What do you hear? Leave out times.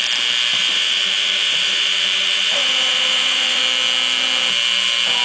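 Dremel rotary tool running at high speed with a steady high whine as its bit engraves oak-like wood, over the singing tones of the CNC machine's stepper motors.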